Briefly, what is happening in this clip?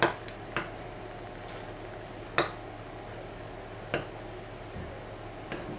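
A spoon clinking against a glass bowl while stirring thick, bead-filled slime: about seven sharp clicks at uneven intervals.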